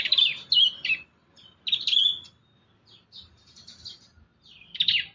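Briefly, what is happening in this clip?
Prenjak (prinia) birds chirping.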